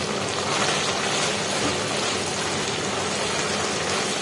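Marinated chicken pieces sizzling and bubbling in oil in a non-stick wok, a steady crackling hiss, as they cook down until the liquid dries off.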